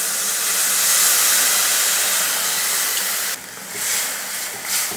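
Tamarind water pouring into hot oil and fried masala paste in a steel kadai, with a loud, steady sizzling hiss; about three and a half seconds in the hiss drops and comes back in weaker patches as the pan is stirred.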